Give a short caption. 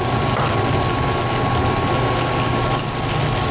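Pork fillet medallions and fresh butter sizzling steadily in a frying pan, with a few light metal clicks against the pan as the hot butter is spooned over the meat.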